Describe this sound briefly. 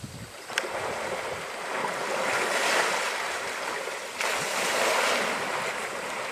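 Water splashing and sloshing as young African elephant bulls wrestle in a waterhole.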